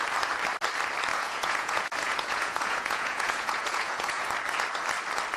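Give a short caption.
Audience applauding: many hands clapping in a dense, steady patter that carries on without a break.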